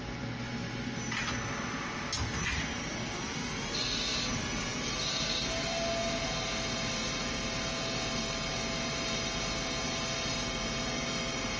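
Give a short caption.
Eurotech 420-SLL twin-spindle CNC lathe running: a steady whine of spindle and servo motors over a mechanical hum.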